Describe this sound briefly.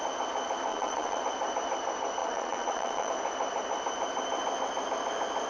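Front-loading washing machine (Hoover DYN 8144 D) drum motor turning the wash.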